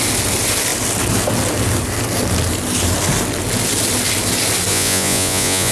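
Soft crackly rustling of a plastic food-service glove and powder as a hand rolls and pats mochi balls through toasted cornstarch, over a low steady hum.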